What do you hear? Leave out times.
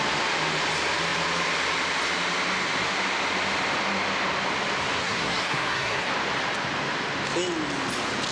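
Inline skate wheels rolling on a concrete car-park floor.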